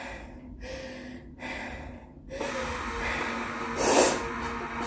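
A woman breathing hard, winded from push-ups and burpees: deep breaths about one a second, then quicker, denser breathing with one loud burst about three-quarters through.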